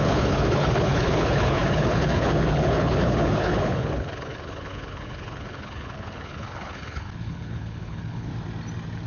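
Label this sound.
SUV engine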